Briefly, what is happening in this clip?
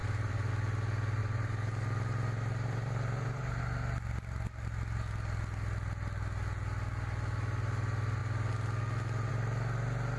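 Triumph Bonneville T120 parallel-twin engine under way on the road, rising in pitch as it pulls through the gears.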